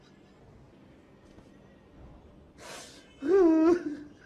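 A man crying: a sharp gasping breath in about three seconds in, then a short, loud, wavering sob.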